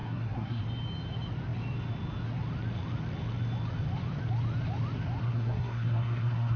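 Approaching diesel locomotive engine, a steady low drone that grows slightly louder as it nears. From about one and a half seconds in, a quick siren-like yelp joins it: short rising wails repeating about two and a half times a second.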